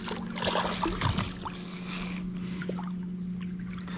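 A small boat's motor humming steadily at one low pitch, with a few light knocks and handling sounds in the first second and a half.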